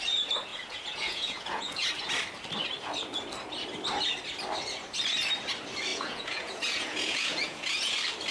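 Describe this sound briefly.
Two Maremma sheepdogs play-fighting on stone paving: irregular scuffling, with claws scraping and clicking on the stone.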